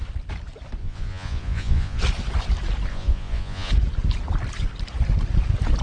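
Wind buffeting the microphone in a loud, uneven rumble, over waves lapping and splashing against the hull of a small outrigger boat.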